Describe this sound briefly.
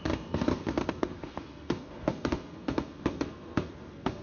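Aerial fireworks going off overhead.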